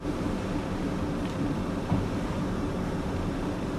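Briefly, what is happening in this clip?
Steady low hum of a quiet room with a computer running.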